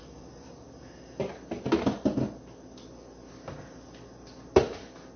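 Food packages and containers being moved around on refrigerator shelves: a cluster of knocks and rustles about two seconds in, and one sharp knock near the end.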